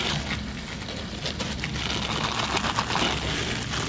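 Water droplets dripping and ticking onto leaves and substrate in a freshly misted snake enclosure: a steady crackle of many small irregular clicks.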